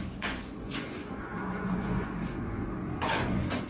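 Paper and book handling: a few short rustles and light knocks from a book and a sheet of paper, the loudest about three seconds in, over a faint low hum.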